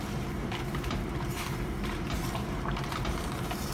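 Wooden cooking chopsticks pushing cabbage leaves down into a stainless-steel pot of boiling salted water, making faint scattered clicks and soft rustles over a low steady hum.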